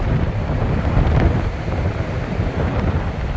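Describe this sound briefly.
Strong onshore wind buffeting the microphone in a low, fluttering rumble, with surf washing on the beach underneath.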